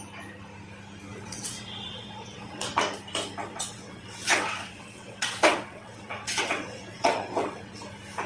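Steel spoon scraping and knocking against a metal pot while stirring thick wood apple pulp and sugar, in irregular strokes about once a second, over a faint steady low hum.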